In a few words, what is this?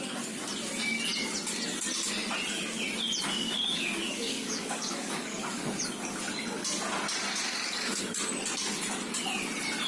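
bird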